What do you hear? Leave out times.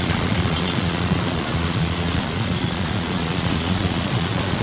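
Steady low roar of an airliner's jet engines on the runway, with a faint high whine of the engines showing now and then.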